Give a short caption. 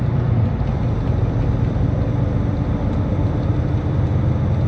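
Ride noise inside a moving city bus: a steady low engine and road rumble with a faint wavering whine above it, and a few short clicks or rattles.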